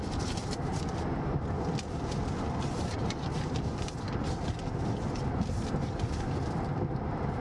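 Steady road and engine rumble inside a moving car's cabin at speed, with frequent light ticks and crackles over it.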